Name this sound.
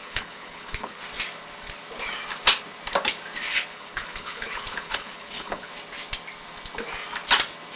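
wine press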